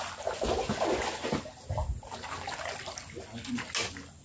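Hooked fish splashing at the water's surface as it is drawn to the bank, with a single sharp knock about three and a half seconds in.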